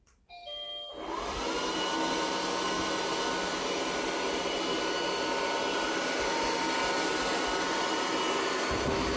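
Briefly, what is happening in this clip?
Golongele robot vacuum starting its powerful spot-clean mode.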